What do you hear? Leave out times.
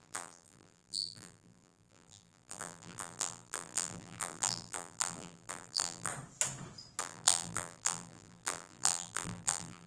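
Table tennis rally.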